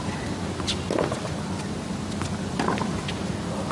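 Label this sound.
tennis ball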